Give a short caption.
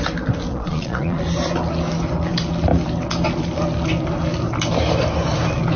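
Chewing and the small wet clicks of rice being mixed and scooped by hand from metal plates, over a steady low hum.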